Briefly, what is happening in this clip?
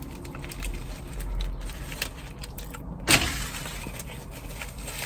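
Someone eating a burger: small chewing and mouth sounds, with the paper wrapper and a paper bag rustling and crinkling.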